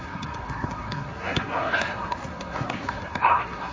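Players running and kicking a football on artificial turf: many short taps of footfalls and ball strikes, with players' shouts about one and a half seconds in and, loudest, about three and a half seconds in.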